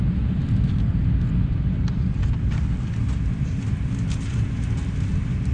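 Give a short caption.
Steady low rumble of an Airbus A380's economy cabin.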